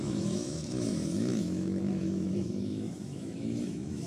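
Motocross dirt bike engines revving hard, the pitch rising and falling several times in the first second and a half as the throttle is worked, then holding a steadier note.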